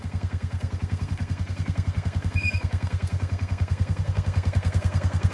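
Side-by-side utility vehicle's engine idling: a steady low pulsing of about thirteen beats a second, getting a little louder about three and a half seconds in. A short high chirp sounds about two and a half seconds in.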